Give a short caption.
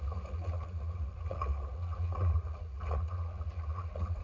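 Water rushing and splashing past the hulls of a small sailing trimaran under way, with a heavy, uneven low rumble throughout.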